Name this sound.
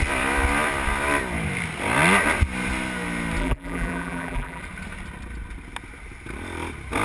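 dirt bike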